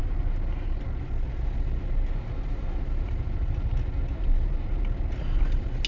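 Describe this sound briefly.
Car driving slowly, heard from inside the cabin: a steady low engine and road rumble.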